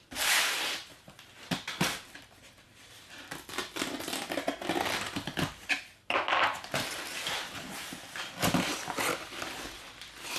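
Cardboard shipping box being opened: packing tape ripped off and cardboard flaps scraping and rustling, in several separate bursts, the loudest about six seconds in.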